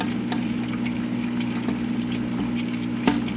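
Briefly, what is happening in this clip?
A steady low hum with a few faint clicks and taps.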